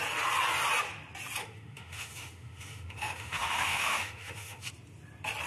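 A wall painter's hand tool rubbing and scraping across a rough cement-plastered wall as a white coat is spread on, in repeated strokes with short pauses between them.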